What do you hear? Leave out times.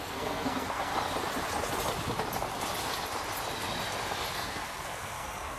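Passenger coaches of an express train rushing past at speed, their wheels clattering over the rail joints in a steady roar.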